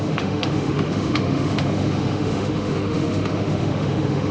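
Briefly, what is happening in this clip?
A small foam paint roller being rolled over a frame.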